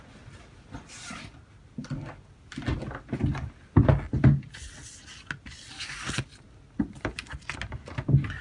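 Handling noise on a desk: plastic film and cardboard packaging rustling and crinkling as they are pushed aside, in several separate rustles. A few knocks and thumps come about three and a half to four and a half seconds in.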